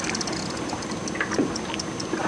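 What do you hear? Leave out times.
Water lapping and slapping against a small boat's hull, with scattered soft knocks and splashes at irregular intervals.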